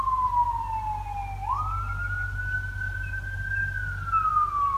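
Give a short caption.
Emergency-vehicle siren wailing.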